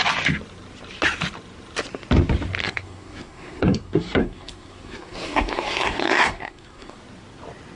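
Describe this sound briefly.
Groceries being unpacked onto a table: plastic food packets crinkling and rustling, and cartons and packs set down with thuds and scrapes in irregular bursts.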